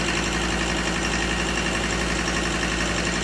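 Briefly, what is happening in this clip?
Ford Ranger 3.2 five-cylinder diesel engine idling steadily with a misfire ('missing'), which the mechanic traces to a faulty injector.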